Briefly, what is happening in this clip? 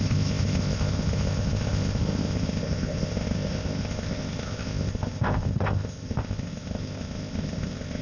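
Allis-Chalmers WD tractor's four-cylinder engine running steadily while pulling a box blade.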